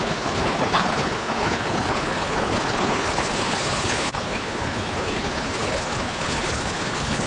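Steady rushing of water, an even hiss-like roar with a momentary drop a little after halfway.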